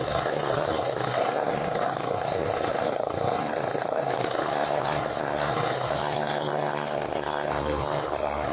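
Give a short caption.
Helicopter rotor and engine running loud and steady as it descends low and settles onto the ground, the rotor still turning after touchdown.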